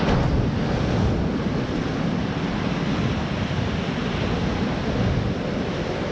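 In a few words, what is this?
sea waves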